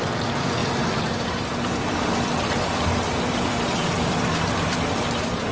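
Large pot of water at a rolling boil on a stall stove, a steady rushing, bubbling noise, over a steady low hum.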